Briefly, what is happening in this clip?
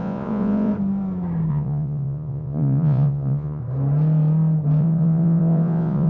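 A Toyota AE86's 2-litre 3S-GE four-cylinder engine at hard track driving, heard from inside the cabin. The revs climb repeatedly toward about 7,000 rpm and fall away for braking and corners.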